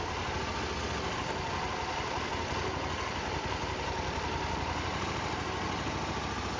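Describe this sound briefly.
Motorcycle engine running as the bike rides along at low speed, its note wavering up and down, over a steady rushing noise.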